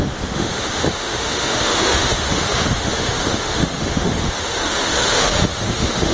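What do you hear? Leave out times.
Heavy thunderstorm downpour, a dense steady rush of rain.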